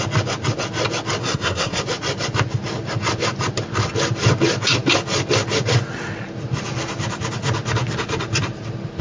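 Fine-toothed modeling razor saw cutting through a plastic model-kit part in rapid back-and-forth strokes, louder for a moment near the end.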